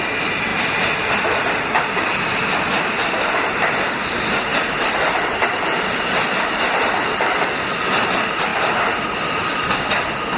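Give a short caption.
New York City subway train pulling out of the station, its cars running close by with a steady rumble and rattle of wheels on rail.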